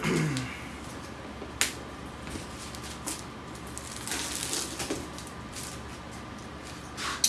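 Handling of a cardboard game box and its plastic wrapping: scattered light clicks and rustles, with a sharp click about one and a half seconds in and another near the end. A brief sound falling in pitch comes right at the start.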